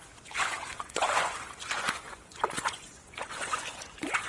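Shallow stream water sloshing and splashing as a stick is pushed and stirred through leaf litter on the bottom, in an irregular series of short splashes.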